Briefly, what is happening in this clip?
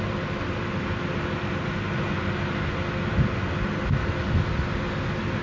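Steady low diesel engine hum as an RA1 railbus draws slowly toward the platform, with a few short low thumps.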